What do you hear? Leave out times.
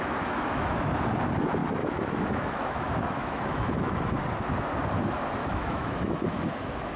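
Street traffic noise.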